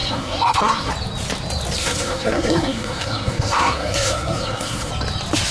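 Chickens clucking a few times, with light knocks and scrapes of a wooden paddle scooping cooked rice from a metal pot into a steel bowl.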